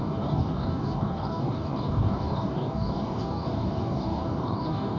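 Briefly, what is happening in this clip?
Embraer E175 turbofan engines running at taxi power.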